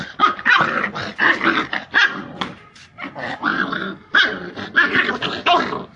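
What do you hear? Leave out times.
Young pit bull growling and barking in rapid, repeated bursts while biting and tugging at a wooden stick in play.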